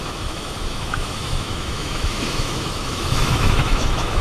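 Sea surf washing over rocks, with wind buffeting the microphone in uneven low gusts.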